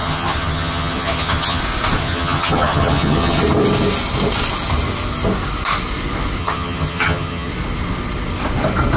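Kitchen handling sounds: plastic wrap crinkling and being pressed over a drinking glass, then a steel frying pan tipped over a ceramic bowl as pieces of stir-fried konnyaku are pushed in with chopsticks, with soft scraping and a few sharp clinks, the loudest about six seconds in. The sound cuts off suddenly near the end.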